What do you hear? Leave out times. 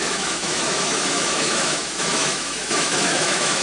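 Steady hiss of room noise in a large hall, with a faint constant tone underneath.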